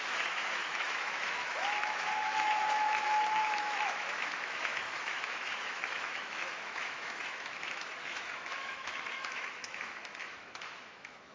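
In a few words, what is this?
audience applause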